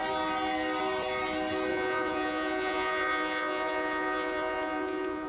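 Union Pacific diesel locomotive's air horn sounding one long, loud blast of several notes at once, lasting about five and a half seconds. It is sounded as the locomotive approaches a road grade crossing.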